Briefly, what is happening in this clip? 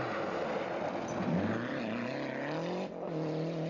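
Lancia Delta Integrale rally car's turbocharged four-cylinder engine revving hard on a gravel stage.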